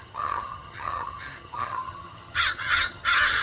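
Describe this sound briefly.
Crows cawing repeatedly, in single caws and quick pairs, with faint high chirps of small birds behind.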